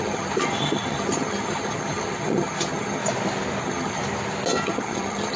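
Plastic lids being fitted onto stainless steel mixer-grinder jars and the jars set down on a table: a scatter of light clicks and clinks, the loudest cluster about four seconds in, then a brief swish near the end.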